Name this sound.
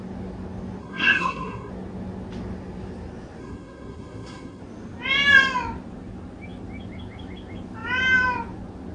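cat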